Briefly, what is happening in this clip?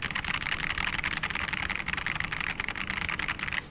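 Akko PC75B Plus mechanical keyboard with Akko CS Jelly Black linear switches and PBT double-shot ASA-profile keycaps, typed on fast in dense runs of keystrokes.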